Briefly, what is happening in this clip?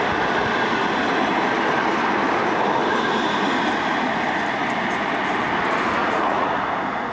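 Two coupled Manchester Metrolink M5000 trams passing at close range, their wheels rumbling steadily on the rails.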